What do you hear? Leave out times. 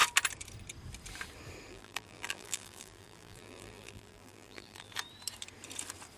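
Metal parts of an AR-style rifle clicking and rattling as it is taken apart by hand, with a few louder sharp clacks.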